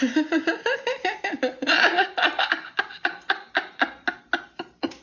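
A man and a woman laughing heartily together: a long string of short, even bursts, about four a second.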